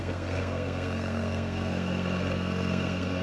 Sound effects > Objects / House appliances
MACHAppl-Samsung Galaxy Smartphone, CU Bodum Bistro Electric Milk Frother, Start, Run, Stop Nicholas Judy TDC
A Bodum bistro electric milk frother starting, running and stopping.
electric, milk-frother, Phone-recording, run, start, stop